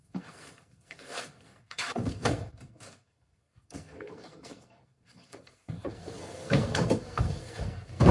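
Clothes being put away in a dresser drawer: a run of knocks and thumps from the drawer and furniture, with clothing rustling, and a louder thump near the end.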